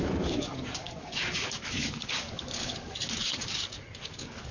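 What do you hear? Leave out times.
Copper screen tape crinkling and rustling in short crackles as it is handled and wrapped around an HT cable core.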